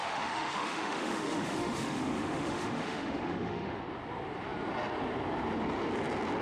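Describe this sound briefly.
Eurofighter Typhoon FGR4's twin Eurojet EJ200 turbofans at high power in a flying display.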